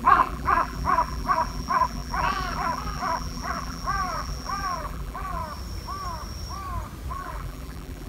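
A crow cawing in a long quick series, about three caws a second, each caw short and arching in pitch. A second crow overlaps briefly in the middle, and the calls fade out near the end.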